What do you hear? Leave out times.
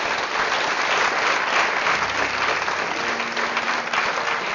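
Theatre audience applauding, a dense steady clapping that starts suddenly.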